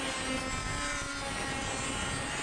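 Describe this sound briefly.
Zenoah two-stroke gas engine of an RC boat running at speed, a high, buzzing, saw-like note that wavers slightly in pitch.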